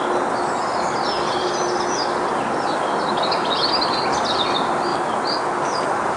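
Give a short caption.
Small birds chirping and twittering over a steady rush of wind, with a faint low hum underneath.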